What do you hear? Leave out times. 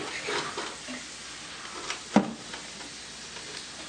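Plastic bag of frozen blueberries crinkling as it is handled and cut open with scissors.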